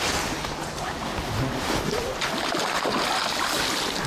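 Steady rush of flowing river water, close to the microphone.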